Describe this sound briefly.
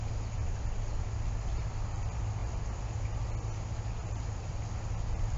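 Steady outdoor ambience: an even hiss with a low rumble underneath.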